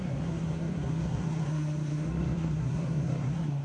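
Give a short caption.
Motorcycle engine running steadily at a constant low pitch, heard from on the bike as it is ridden over a rough dirt track.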